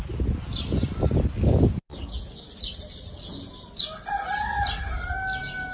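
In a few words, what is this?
rooster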